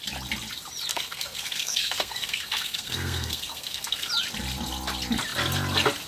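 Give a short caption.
Knife cutting through raw pork belly and ribs, with repeated short clicks and knocks as the blade works through the meat and taps the board. Short bird chirps and a steady background hiss run underneath.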